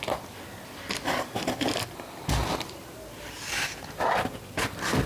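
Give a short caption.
Cardboard shipping box and its packing tape being handled and turned over: faint, scattered scrapes, taps and crinkles.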